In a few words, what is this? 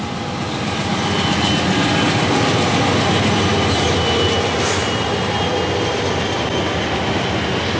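freight train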